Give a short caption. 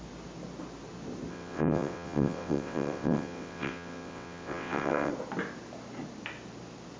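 Spoons and a spatula knocking and scraping against mixing bowls and a glass trifle bowl: a series of sharp knocks.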